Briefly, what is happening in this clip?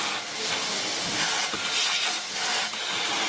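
Vacuum cleaner running with a steady hiss of suction as its hose nozzle is worked along the floor and into the corners of a fibreglass mould; the sound dips briefly a few times.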